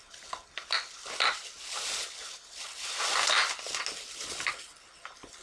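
Candles being handled and put into a bag: several sharp clinks and knocks, with rustling and a louder scrape about halfway through.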